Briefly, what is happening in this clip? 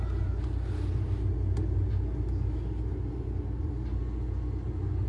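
Steady low mechanical hum of veterinary oxygen-therapy cage equipment running.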